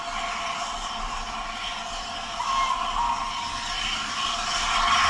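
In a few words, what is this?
steam whistle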